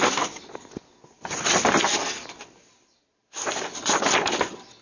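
Printed paper shipping waybills rustling as they are handled and flipped, in three short bursts about a second apart.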